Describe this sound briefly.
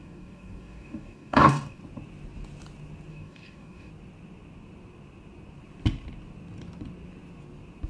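Small knocks and clatters of things being handled and set down on a workbench.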